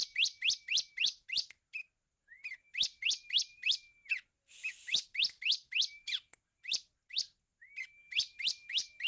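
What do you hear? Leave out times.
Bar-winged prinia (ciblek) singing.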